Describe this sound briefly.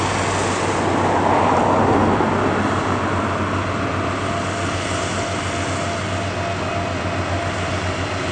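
Engine of a remote-controlled tracked grass mower running steadily as it cuts, a low hum under a rushing noise.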